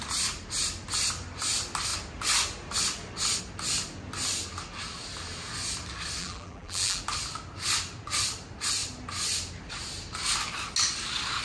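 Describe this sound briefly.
Diabolo spinning on its string.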